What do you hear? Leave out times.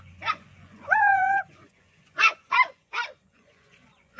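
Small dogs barking at each other in sharp, high-pitched yaps during a play-fight.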